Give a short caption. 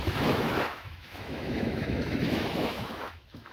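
Wind buffeting the microphone over surf washing on the beach.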